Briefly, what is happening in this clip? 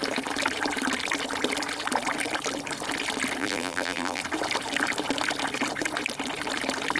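Steady rush of running water, an unbroken even hiss.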